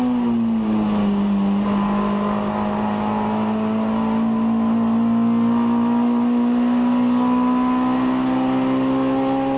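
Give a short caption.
Heard from inside the cabin: a Mk2 Volkswagen Scirocco 16v race car's 16-valve four-cylinder engine pulling hard at racing speed.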